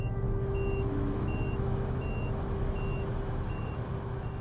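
Giant mining haul truck's warning beeper sounding a steady series of high beeps, about three every two seconds, over a steady hum and the diesel-electric drive's rumble, while its dump body is raised to tip a load.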